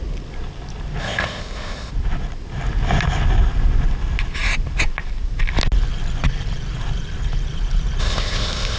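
Low wind rumble on the microphone, with scattered sharp clicks and short scraping noises; the loudest click comes about five and a half seconds in.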